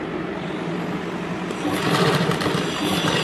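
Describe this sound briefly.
Electric sewing machine stitching, a steady running hum that swells into several louder spells.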